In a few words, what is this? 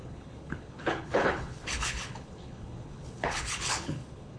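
knife cutting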